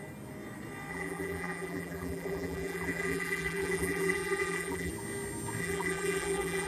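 CNC router spindle running at a steady high pitch while the bit cuts the workpiece, the cutting noise swelling and easing, loudest about three and a half to four and a half seconds in.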